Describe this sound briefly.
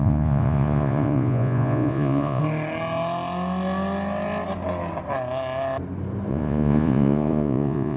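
Several modified cars accelerating past one after another, engines revving up through the gears so that the pitch climbs and drops again with each car.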